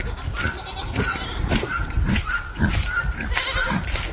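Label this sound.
footsteps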